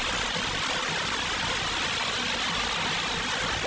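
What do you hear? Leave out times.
Steady background hiss with no distinct sounds, even throughout.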